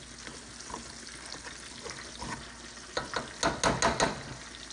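Metal potato masher working margarine into boiled potatoes in a pot: soft squishing and scraping, then from about three seconds in a quick run of about six sharp clacks as the masher strikes the pot.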